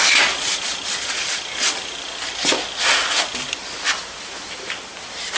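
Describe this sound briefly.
Hand work on a stopped antique engine's flywheel and shaft: irregular metal-on-metal clinks, a few ringing briefly, mixed with rubbing and scraping.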